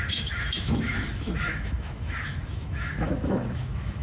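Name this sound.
animal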